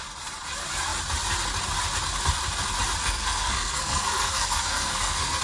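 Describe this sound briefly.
Electric stand mixer running on medium-high, its flat beater creaming butter and sugar in a steel bowl.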